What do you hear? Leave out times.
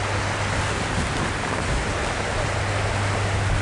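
Steady rushing of an artificial waterfall, with a steady low hum underneath.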